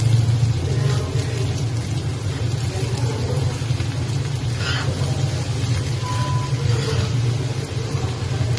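Pot of boiled basmati rice in ghee with sugar just stirred in, cooking on the stove with a steady sizzling, bubbling sound as the sugar melts, and a few faint light knocks now and then.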